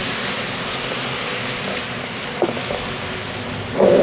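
Steady rain falling, heard as an even hiss, with one short click about two and a half seconds in.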